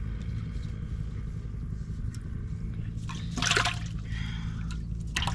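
Water splashing and dripping in a metal pot as hands and live fish move in it. The loudest splash comes about two-thirds of the way through and a smaller one near the end, over a steady low rumble.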